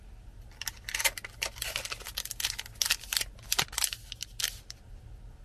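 Crinkling and rustling of a paper earplug wrapper being picked up and handled, a quick run of crackles lasting about four seconds, over a steady low hum.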